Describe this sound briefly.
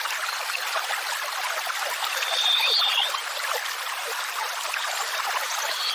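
Running water splashing steadily.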